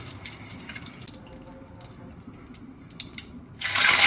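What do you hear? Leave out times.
Tofu frying in hot oil in a wok.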